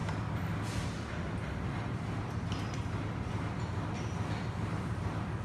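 Steady low mechanical hum and rumble, with a few faint clicks of hand tools on the turnstile's steel frame.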